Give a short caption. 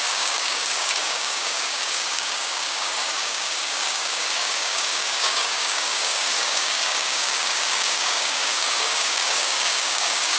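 Steady rain ambience: an even hiss of falling rain dotted with the small ticks of individual drops.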